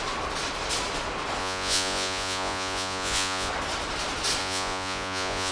Tokio, Shibuya District, Kitasando subway station - grating rattle
two metal sheet flaps rattling moved by air-conditioning flow at a subway station